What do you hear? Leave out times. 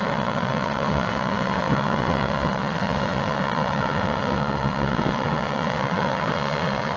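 Light turbine helicopter running on the ground with its main rotor turning: a steady engine whine over rotor noise, unchanging throughout.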